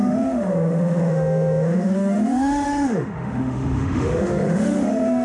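FPV quadcopter's brushless motors and propellers whining, the pitch rising and falling with the throttle. About three seconds in the whine drops away sharply as the throttle is cut, then builds again.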